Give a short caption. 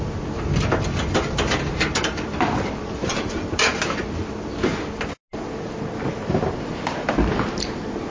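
Irregular light clicks and taps of a thin stamped-metal motherboard I/O shield being handled and pressed into the rear opening of a steel PC case.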